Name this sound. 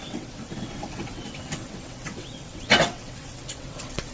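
water splashing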